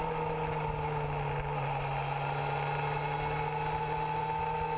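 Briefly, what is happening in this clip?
Kawasaki Zephyr's air-cooled inline-four engine running at a steady cruising speed, heard from on board the bike.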